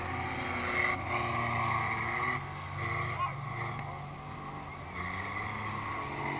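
Diesel engines of racing combine harvesters running hard as the machines circle a dirt track, a steady drone at an even level.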